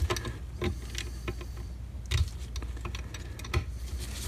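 Light, irregular clicks and ticks of a small screwdriver turning a screw down into a brass terminal clip, with two sharper clicks about two and a half and nearly four seconds in.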